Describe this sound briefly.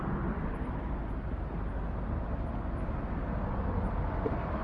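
Outdoor traffic ambience: a steady low rumble.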